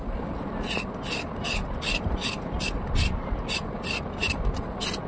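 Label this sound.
knife scraping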